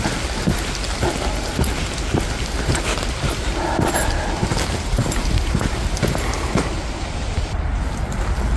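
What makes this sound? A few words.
footsteps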